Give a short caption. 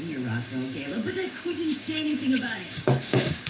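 A steel bayonet in its scabbard knocking against a wooden workbench as it is set down and shifted.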